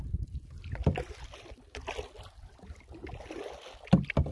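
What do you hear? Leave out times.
Swift Solo Prospector canoe being paddled across a lake: water sloshing along the hull with paddle strokes and wind rumbling on the microphone. A few sharp knocks.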